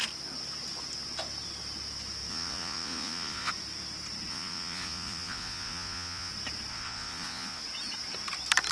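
Insect chorus shrilling steadily on one high pitch over a faint low hum, with a few sharp clicks, most of them near the end.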